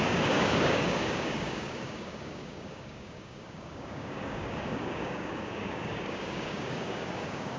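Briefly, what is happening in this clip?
Ocean surf breaking.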